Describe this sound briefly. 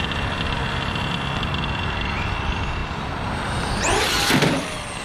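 RC monster truck driving, with a steady mechanical and ground noise throughout.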